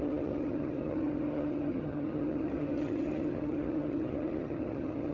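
Schindler MRL 3300 machine-room-less traction lift car travelling in its shaft, heard from the car top: a steady rumble with a constant hum.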